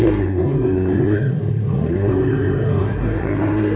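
Small 110cc four-stroke pit bike engine heard on board while riding a dirt track, its pitch rising and falling with the throttle; it drops off about two seconds in, then climbs again.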